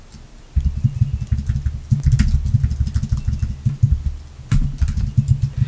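Typing on a computer keyboard: a quick, uneven run of keystrokes beginning about a second in, each with a dull low thud.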